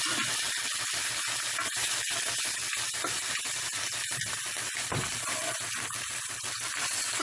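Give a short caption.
Eggs sizzling as they fry in an Ozark Trail cast iron skillet, with a spatula repeatedly scraping and tapping on the pan bottom as the eggs are chopped and turned.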